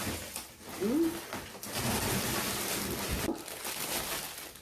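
A large clear plastic bag rustling and crinkling as it is pulled out of a cardboard box, mostly in the second half, after the box flaps are handled. A brief sound from her voice comes about a second in.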